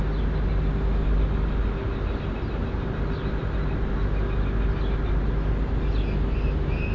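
A steady low engine drone with a constant hum. Faint short high chirps come in over it in the second half.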